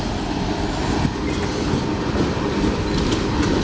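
Empty coal train of open hopper cars rolling past just below, a steady loud rumble of steel wheels on the rails with scattered clicks and knocks.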